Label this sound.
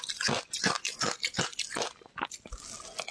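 ice chewing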